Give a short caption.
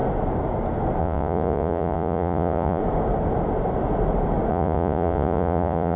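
In-cabin sound of a Skoda Octavia RS's 2.0 TDI four-cylinder diesel under way at about 80–90 km/h: tyre and road noise with a steady engine drone.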